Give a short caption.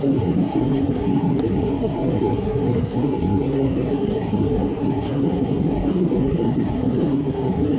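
Airbus A320 cabin noise heard from a window seat: the steady rumble of the jet engines and airflow, with a constant hum tone running through it.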